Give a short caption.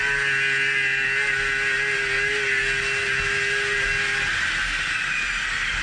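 Polaris XCR 800 three-cylinder two-stroke snowmobile engine heard from on the sled. The throttle is repeatedly opened.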